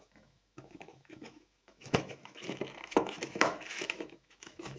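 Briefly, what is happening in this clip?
Hands unpacking a tablet box: plastic wrap and bags rustling and crinkling, with knocks from the cardboard box and its insert. The sound comes in irregular bursts with short pauses and a few sharp knocks.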